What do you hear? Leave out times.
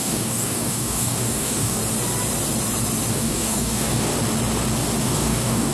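Steady droning hum of the Kintetsu 50000 series Shimakaze electric train standing at the platform, its onboard equipment and fans running, echoing in the underground station.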